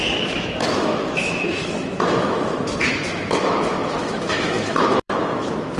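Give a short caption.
Tennis rally on an indoor hard court.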